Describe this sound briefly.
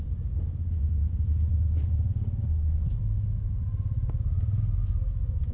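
Loud, continuous low rumble, with a few faint light clinks of a spoon against a small dish.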